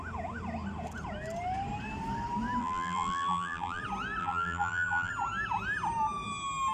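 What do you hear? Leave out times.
Sirens of several fire engines sounding together: slow wailing sweeps overlapping fast yelps, with truck engines rumbling underneath.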